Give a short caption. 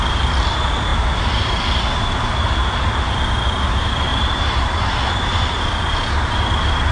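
Insects trilling: a steady high-pitched trill with short breaks, over a constant low rumble.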